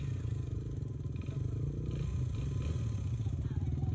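Honda XR100R dirt bike's single-cylinder four-stroke engine idling steadily with a rapid, even firing beat, the bike standing still.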